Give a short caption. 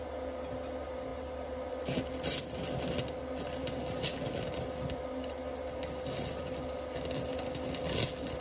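Electric arc of a small 120 A inverter stick welder crackling and sizzling in three runs of welding.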